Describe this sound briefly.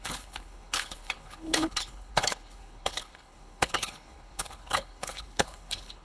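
Garden hoe chopping and scraping into soil.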